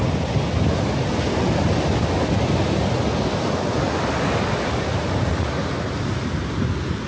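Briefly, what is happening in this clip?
Ocean surf breaking and washing up a sandy beach in a steady wash of noise, with wind rumbling on the microphone.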